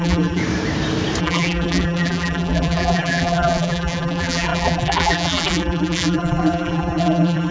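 A quick run of light clicks and taps a little past halfway, from a dog playing with a small toy on a tiled floor. Faint bird calls come and go behind it.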